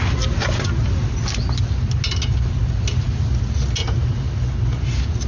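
A few scattered light metallic clicks and clinks as hand tools and brake parts are handled, spaced irregularly, over a steady low background rumble.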